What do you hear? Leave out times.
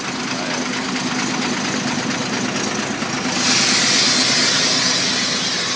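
Narrow-gauge Lxd2 diesel locomotive idling, its engine growing louder as it is neared.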